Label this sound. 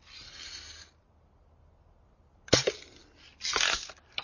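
BB gun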